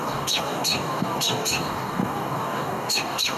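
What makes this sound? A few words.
robin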